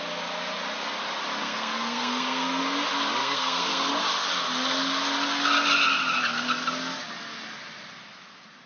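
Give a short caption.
A 2014 GMC Sierra 1500 pickup doing a burnout: its 4.3-litre V6 is held at high revs while the tyres spin and squeal on the road.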